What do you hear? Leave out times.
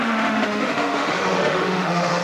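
Racing saloon-car engines running on the circuit.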